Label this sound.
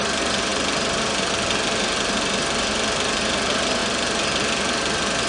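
film projector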